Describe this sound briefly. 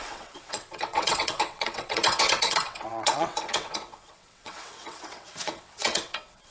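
Hand ratchet wrench clicking in short runs of quick strokes, with metal parts knocking, as the mounting bolt of a mower's electric PTO clutch is run in.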